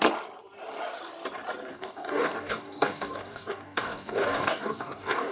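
Fingerboard tricks on a miniature handrail set: a sharp clack of the board hitting down about a quarter second in, then its wheels rolling and rattling along the tabletop, with more small clicks of the board knocking the obstacle.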